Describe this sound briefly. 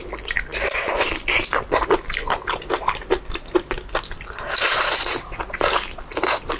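Close-miked chewing and biting into raw prawns in a spicy marinade: a dense run of wet crunches and sharp clicking mouth sounds.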